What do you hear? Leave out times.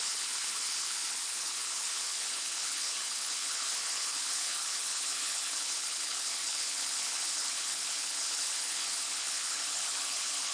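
Atlas Copco ZR 110 FF water-cooled, two-stage oil-free screw compressor running: a steady hiss with a few faint steady tones beneath it.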